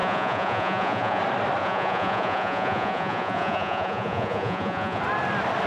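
Football stadium crowd: a steady hubbub of many voices.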